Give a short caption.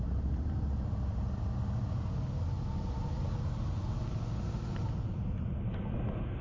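Motorcycle under way at a steady speed.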